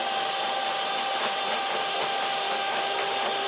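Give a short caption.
Electric hand mixer running at a steady speed, a constant motor whine, its beaters whisking eggs and sugar in a glass bowl.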